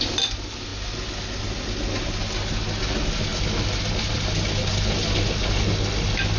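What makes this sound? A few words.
frying food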